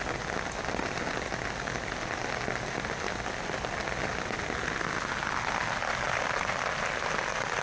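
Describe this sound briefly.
Rain falling onto shallow standing water in a flooded rice field.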